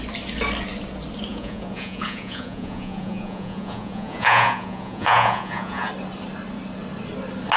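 Water poured faintly from a mug into bowls of sliced onion, then a kitchen knife cutting a lemon knocks sharply against a wooden cutting board three times, about four, five and seven and a half seconds in.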